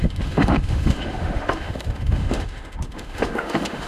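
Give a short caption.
Mountain bike riding over a rough, rocky dirt trail: a steady rumble from the tyres with frequent irregular clattering knocks from the bike as it hits rocks and bumps.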